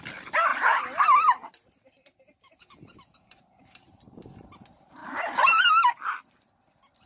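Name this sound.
dog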